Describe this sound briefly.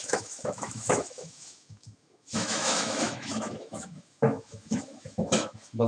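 Plastic shrink-wrap on trading-card boxes crinkling and crackling as the boxes are handled and unwrapped, a quick run of short rustles and cracks with cardboard shifting.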